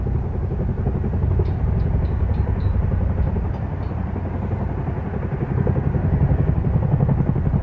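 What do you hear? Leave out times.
Distant jet engine rumble from a climbing Boeing 777-300 on departure: a low, steady roar that grows louder.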